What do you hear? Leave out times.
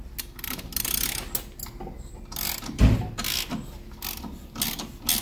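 Hand ratchet wrench being worked in short strokes.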